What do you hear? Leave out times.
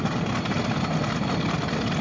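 North American B-25 Mitchell bomber's Wright R-2600 Twin Cyclone 14-cylinder radial engines running steadily at idle, freshly started.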